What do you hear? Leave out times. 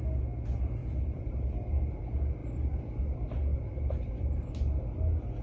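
Uneven low rumble that pulses irregularly, with a few faint clicks.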